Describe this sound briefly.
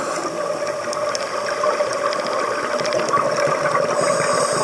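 Underwater ambience: a steady droning hum.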